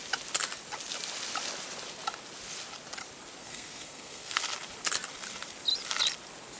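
Mountain gorilla feeding on leafy plants: scattered crackles and crunches of stems and leaves being pulled and chewed, over a steady high hiss, with a few short high chirps about five and a half seconds in.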